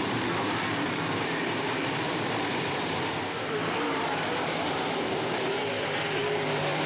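Several dirt modified race cars' V8 engines running hard around a dirt oval. The sound is loud and continuous, and the engine pitch rises and falls as the cars go through the corners and down the straights.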